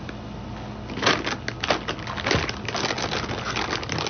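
Crunchy Takis rolled tortilla chips being chewed close to the microphone: a run of sharp crunches at a regular chewing pace, starting about a second in.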